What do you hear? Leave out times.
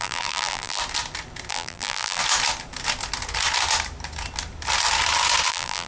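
Type C DIY 3x3 speedcube being turned fast by hand: rapid bursts of plastic clicking and clacking as the layers snap round, broken by short pauses.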